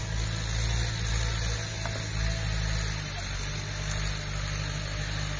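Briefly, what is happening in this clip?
Tractor engine running steadily.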